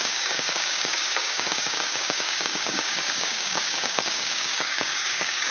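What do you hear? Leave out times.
Beef burger patty and sliced onions sizzling steadily on a hot cast-iron grill pan over a wood fire, with many small crackles of spitting fat.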